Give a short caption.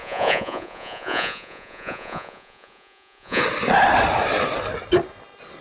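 Metal spatula scraping and knocking on a small charcoal grill's grate as hamburger patties are turned, through a clip-on wireless mic.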